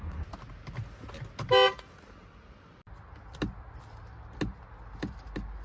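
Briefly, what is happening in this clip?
BMW car horns honked in short beeps, one car after another.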